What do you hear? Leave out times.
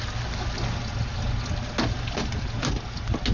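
Steady low hum of a boat's motor with wind noise on the microphone.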